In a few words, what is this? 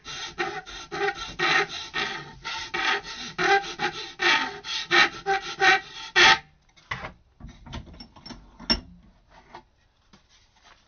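file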